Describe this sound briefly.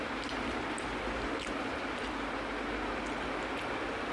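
Hand-eating sounds: fingers working rice on a banana leaf, with chewing and scattered small clicks and smacks, over a steady background hiss.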